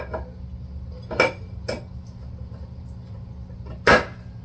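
Metal transmission parts clinking as a 4L60E's center support is fitted by hand into the aluminium case: a few light clinks, then one loud, sharp metallic clack about four seconds in.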